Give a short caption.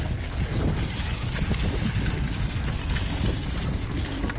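Wind rushing over the camera microphone on a moving mountain bike, with its tyres rolling over dry leaf litter on a forest trail and small clicks and rattles from the bike throughout.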